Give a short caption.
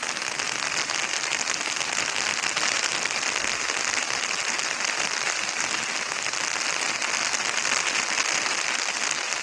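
Heavy rain falling steadily, a dense even hiss of drops.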